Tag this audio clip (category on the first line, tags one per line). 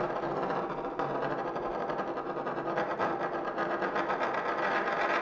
Sound effects > Objects / House appliances
coin
dime
ding
drop
fall
metal
money
penny
quarter
room
spin
spinning
twirl